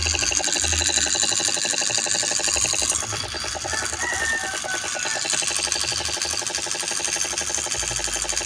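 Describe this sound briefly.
Small DC hobby motor running steadily in a cardboard model truck, spinning a plastic disc as the model's engine, with a fast, even buzzing rattle.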